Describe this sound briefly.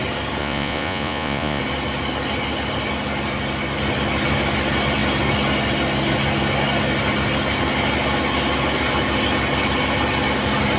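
An engine running steadily: a constant droning hum over rushing noise.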